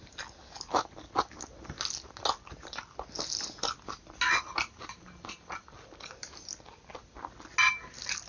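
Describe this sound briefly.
Close-miked chewing and wet mouth sounds of a person eating rice and curry, with the squish of rice being mixed by hand on a plate. Irregular short clicks and smacks run throughout.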